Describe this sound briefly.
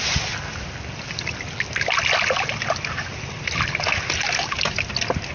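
Shallow muddy water splashing and sloshing in irregular bursts as a person wades and scoops with their hands and a plastic basket.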